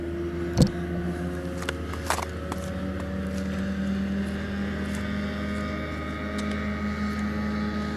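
Steady drone of a distant engine, its pitch shifting slightly, with a couple of sharp clicks about one and two and a half seconds in.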